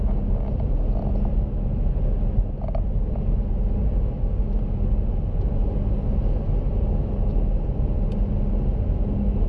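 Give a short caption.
Steady low rumble of a running vehicle, with a constant hum and a few faint clicks.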